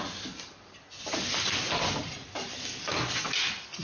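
Sawn juniper boards clattering and scraping against one another and a wooden workbench as they are shifted by hand, with a few sharper wooden clacks near the end.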